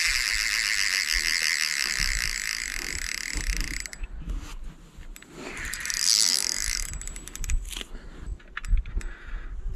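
Fishing reel whirring with a fine rapid ticking for about four seconds, then stopping suddenly. A shorter burst follows about two seconds later, then scattered clicks. The reel is under load from a snagged spoonbill (paddlefish) bending the rod.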